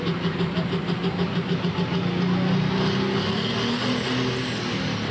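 Pro stock pulling tractor's turbocharged diesel engine running hard under full load, pulling the sled. Its pitch climbs about two seconds in, and a high whine joins it.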